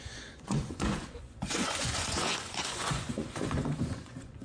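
Cardboard box being knocked and handled: one sharp thud about a second in, then scraping and crinkling of the cardboard with a few smaller knocks.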